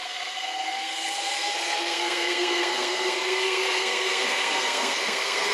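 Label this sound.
electric train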